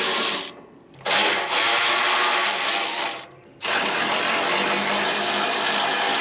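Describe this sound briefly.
Cordless power driver backing out the screws that hold the excavator's control panel and floor pan, running in three long spells with short pauses between.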